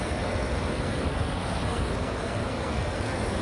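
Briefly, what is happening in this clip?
Steady rushing roar of Niagara's Horseshoe Falls and the rapids above its crest, heavy in the low rumble.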